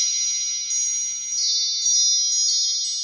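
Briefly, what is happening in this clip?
Wind-chime-style shimmer of a logo sting.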